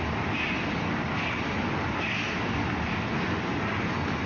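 Automatic wire mesh welding machine running: a steady mechanical din with a brighter pulse repeating about once a second as it works through its cycle.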